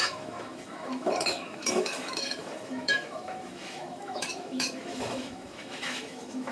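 Metal spoon clinking and scraping against a glass dish while eating, several sharp clinks at irregular intervals.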